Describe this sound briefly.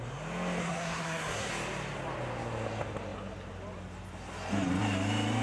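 Classic 1970s rally cars, a Toyota Levin TE27 and a Ford Escort Mk1, being driven hard on a closed stage.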